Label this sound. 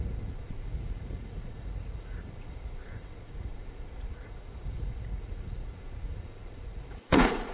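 gunshot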